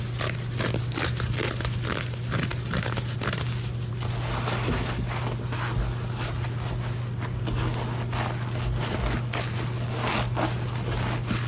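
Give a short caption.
Wet blue cellulose sponge being torn apart by hand.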